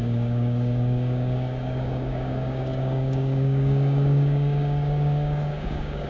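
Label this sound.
car engine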